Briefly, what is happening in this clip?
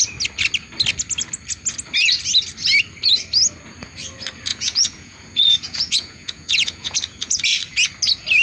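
Male Van Hasselt's sunbird (kolibri ninja), just out of its moult, singing: quick runs of high, thin twittering chirps in bursts with short pauses.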